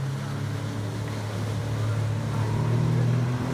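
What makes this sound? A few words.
outboard motor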